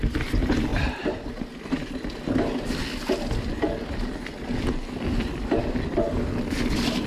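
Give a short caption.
Santa Cruz Hightower 29er mountain bike being ridden on a muddy forest trail: tyres rolling on dirt with a continuous rumble, and frequent knocks, clatters and scrapes from the bike over rough ground. The drivetrain is full of mud and grinding.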